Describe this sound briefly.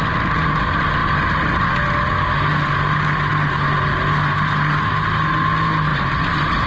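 Pro truck race engine running hard, heard from inside the cab over a constant roar of wind and tyres.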